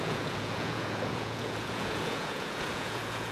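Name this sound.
ocean waves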